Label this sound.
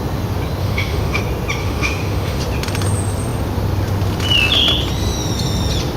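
goshawk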